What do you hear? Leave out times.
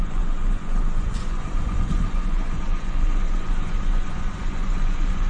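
A car engine idling steadily at a tuning shop, a low even hum.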